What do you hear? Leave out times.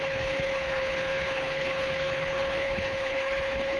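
Vacuum cleaner running steadily, a constant whine over a rushing noise, as it draws air through the pipe of a home-made vacuum railway.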